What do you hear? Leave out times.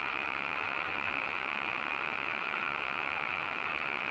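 Steady, even rush of water sheeting down the sloping rock face of a slide-type waterfall.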